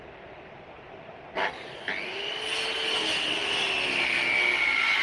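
Electric circular saw starting about one and a half seconds in and cross-cutting a bangkirai hardwood plank; its high motor whine rises briefly, then slowly sags in pitch under load as the blade works through the wood.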